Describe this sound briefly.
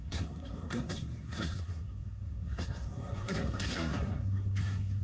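Scattered knocks and clicks of metal work at the front wheel hub as the wheel speed sensor is worked loose.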